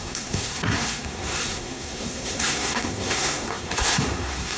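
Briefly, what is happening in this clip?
Hands crushing and crumbling a crunchy baked baking-soda bundt: irregular soft crunches and crackles as chunks break apart, with crumbs and powder falling.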